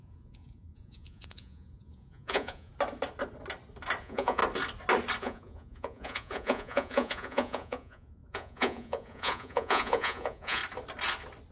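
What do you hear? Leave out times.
Mini ratchet with a short extension clicking in rapid runs as screws are snugged down, compressing their lock washers.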